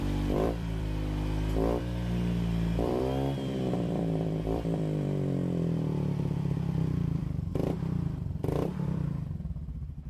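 Honda Vario scooter's single-cylinder four-stroke engine revved in repeated blips through an F2Racing SS-type aftermarket exhaust, its note rising and falling with each blip. Several sharp pops come on the throttle releases, a few early on and two more near the end, put down to the bike running a little rough.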